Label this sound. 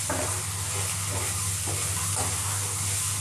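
frying food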